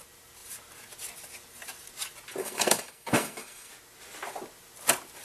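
Plastic top cover of a Eureka Airspeed One vacuum's brush head being pried off with a flathead screwdriver, its clips giving a few sharp snaps and clicks as they release. The loudest snap comes about halfway through.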